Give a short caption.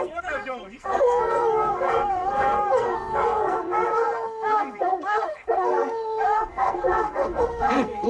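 A pack of hounds baying and howling up a tree at a treed mountain lion, many voices overlapping in one loud, unbroken chorus.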